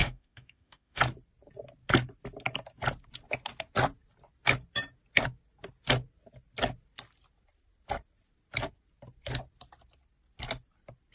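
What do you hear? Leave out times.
Hands squeezing and kneading thick slime, a dense run of sticky crackles and clicks.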